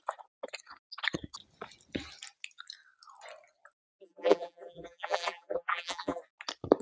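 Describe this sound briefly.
A person chewing a mouthful of an Indian chicken curry meal close to the microphone, with irregular wet mouth clicks and smacks.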